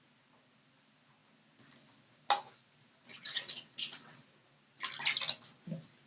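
Water splashing as a hand scoops water from a basin and sloshes it over a wet puppy during a bath: a sharp splash about two seconds in, then two bouts of short splashes.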